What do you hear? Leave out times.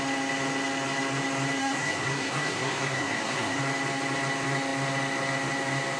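Countertop blender running steadily at one high speed with an even motor whine, puréeing a liquid marinade of parsley, lemon juice and oil.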